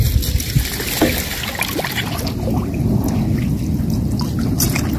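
Lake water sloshing and lapping around a person wading waist-deep while planting a rod-rest stake, with a couple of faint knocks.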